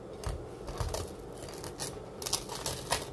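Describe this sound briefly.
Table knife scraping cream cheese across a toasted bagel half: a run of short, uneven scraping strokes on the crisp crust.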